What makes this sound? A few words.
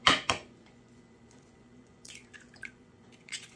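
egg cracking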